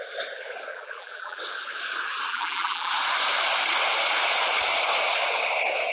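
Mountain river rushing over boulders and small rapids, a steady rush of water that swells to full loudness by about halfway through.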